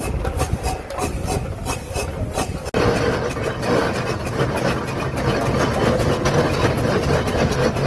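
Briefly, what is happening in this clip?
Aveling & Porter steam roller on the move: its steam engine beats in a quick, regular rhythm over the clank and grind of the iron rolls and gearing on the road.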